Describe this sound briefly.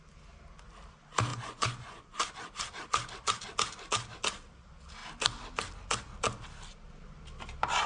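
A broad-bladed kitchen knife chopping red onion, and later green chilli, on a plastic cutting board.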